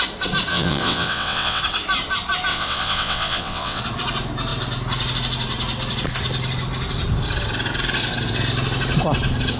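Motorbike engine idling, with birds chirping rapidly over it for the first few seconds. About six seconds in comes a single sharp snap, a slingshot shot at a bird in the tree.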